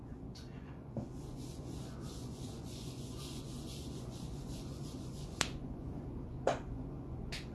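Whiteboard being wiped clean with an eraser: a soft, rhythmic rubbing for a few seconds, followed by three sharp clicks about a second apart near the end.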